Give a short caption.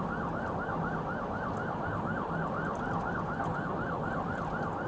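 Emergency siren cycling in a fast, steady yelp.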